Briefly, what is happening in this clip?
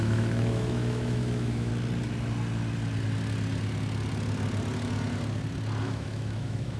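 A vehicle engine running steadily at low revs close by, a loud, even drone that barely changes in pitch.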